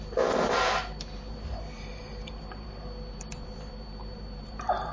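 A short, loud burst of breath noise from a narrator with a respiratory illness, lasting about half a second and coming about half a second in. Then come a few faint computer-mouse clicks over a faint steady electrical whine.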